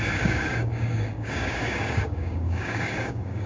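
A person blowing gently on a spark-caught ember in char cloth to spread the glow: about five steady, breathy puffs, each roughly half a second long.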